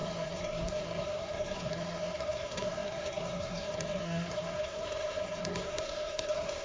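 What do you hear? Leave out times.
A steady high-pitched electrical hum.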